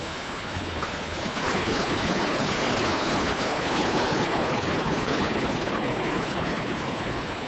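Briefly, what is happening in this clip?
Ocean surf washing and breaking in a continuous rushing noise.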